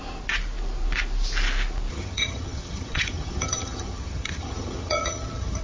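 Hands handling stiff organza ribbon petals: soft rustling with scattered light clicks and a few small clinks, some ringing briefly.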